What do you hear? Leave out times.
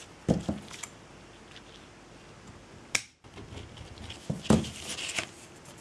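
Scissors snipping jute cord in short, scattered cuts, with a few soft knocks of handling on the work surface.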